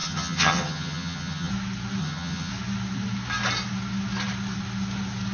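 Fried rice sizzling on a hot teppanyaki griddle over a steady low hum, with two short clatters of the chef's metal spatula, about a second in and again near four seconds.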